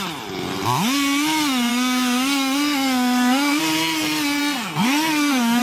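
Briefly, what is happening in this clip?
Gas chainsaw running steadily.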